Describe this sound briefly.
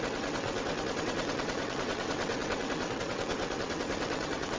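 Machine gun firing on automatic: a long, unbroken stream of rapid, evenly spaced shots.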